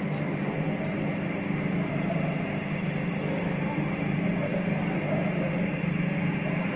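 Airbus A340-300's four CFM56 jet engines at taxi idle: a steady low drone with a thin high whine held over it.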